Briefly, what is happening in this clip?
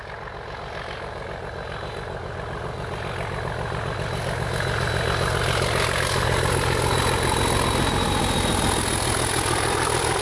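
DRS Class 37 diesel locomotive (English Electric V12) working under load up a gradient with a train of coaches.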